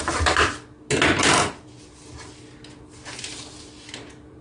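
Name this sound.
baking tray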